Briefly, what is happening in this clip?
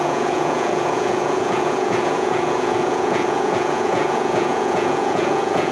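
Charcoal briquette extruder running steadily on a test run, its electric motor and drive giving a constant hum.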